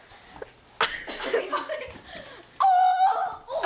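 Person laughing, broken by a loud, held high-pitched vocal note about three seconds in.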